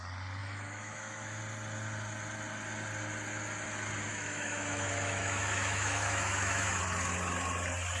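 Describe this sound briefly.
ARO 4x4's engine pulling under load as it climbs a muddy track toward and past, at a fairly steady pitch.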